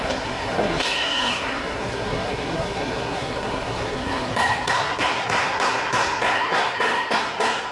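Rhythmic metallic knocking, like hammering on metal, about three strikes a second, starting about four seconds in and stopping shortly before the end, over a steady background noise.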